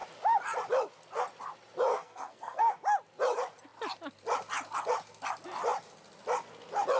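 Several pet dogs barking rapidly and without a break, about two to three sharp barks a second, at a tractor plowing snow.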